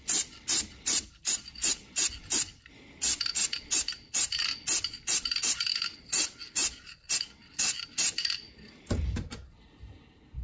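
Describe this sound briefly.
Aerosol spray-paint can sprayed in quick short spurts.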